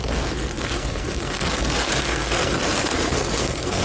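Packaging crinkling and rustling in irregular crackles as it is pulled open to take out a tote bag.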